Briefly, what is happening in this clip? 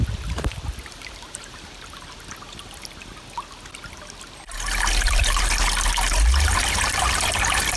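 Near quiet with a single click.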